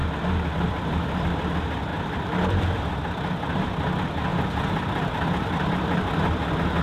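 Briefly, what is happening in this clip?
Heavy off-road trial truck's engine running at low revs.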